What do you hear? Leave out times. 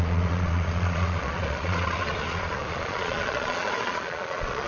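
Heavy off-road rally trucks fording muddy water.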